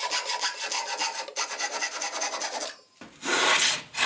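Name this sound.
hand saw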